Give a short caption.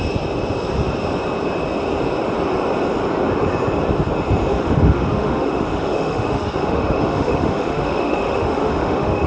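Airbus A320neo jet engine starting during pushback.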